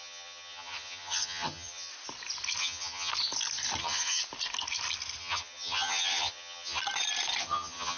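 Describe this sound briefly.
Ice cubes clinking and clattering into a glass jar, with a metal spoon knocking against the glass.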